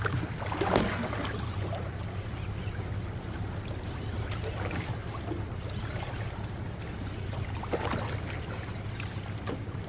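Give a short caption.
Steady low hum of a boat's engine idling, with water washing against the hull and a few faint scattered clicks.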